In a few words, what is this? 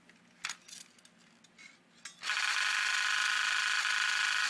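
toy gun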